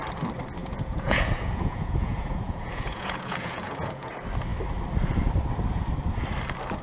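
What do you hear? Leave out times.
Fishing reel being cranked to bring in a hooked fish, with a fine mechanical ticking that comes and goes, over a low wind rumble on the microphone.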